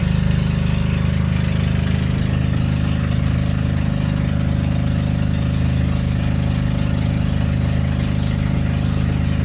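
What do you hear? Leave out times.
Motorised outrigger boat (bangka) engine running steadily under way, a loud, even drone.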